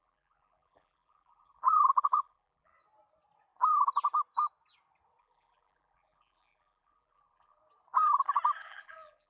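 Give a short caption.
Zebra dove (perkutut) cooing.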